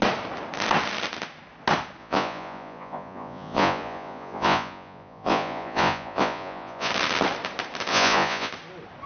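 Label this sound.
fireworks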